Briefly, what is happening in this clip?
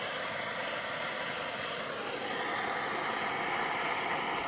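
Push-button handheld gas torch burning with a steady hissing rush as its flame heats a titanium muzzle brake to colour it; the hiss slowly swells and changes tone as the torch is moved about.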